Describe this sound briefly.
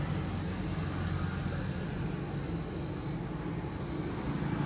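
Refrigeration compressor running with a steady low hum under a thin high whine, pumping through the capillary tube under test while the gauges read its pressure.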